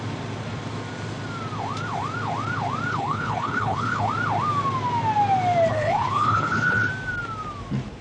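Emergency vehicle siren, starting about two seconds in with a fast yelp of about three rising-and-dropping sweeps a second, then switching to a slow wail that falls and rises again, over a steady low rumble.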